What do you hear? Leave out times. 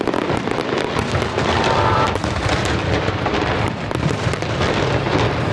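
Aerial fireworks display: shells bursting one after another in a dense run of bangs and crackles over a continuous low rumble.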